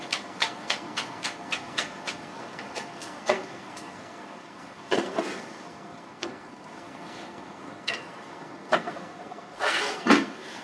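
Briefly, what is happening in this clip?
Kitchen work sounds.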